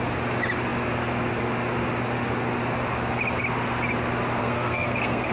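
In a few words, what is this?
osprey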